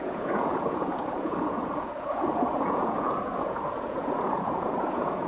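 Shallow stream flowing over rocks, a steady rush and ripple of water.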